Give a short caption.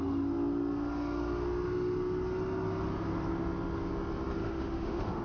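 Bass boat's outboard motor running the boat up to speed.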